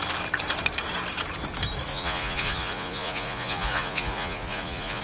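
Bicycle ticking and rattling as it is ridden, with many irregular sharp clicks.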